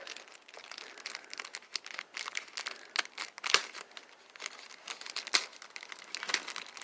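Plastic packaging crinkling and crackling as it is handled and pulled open by hand, a dense run of irregular crackles with a few sharper snaps near the middle.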